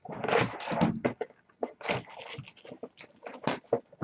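Cellophane shrink wrap being slit with a utility knife and peeled and crinkled off a cardboard box of trading cards: a loud tearing rustle about half a second in, then scattered crinkles and light clicks, with one sharp click near the end.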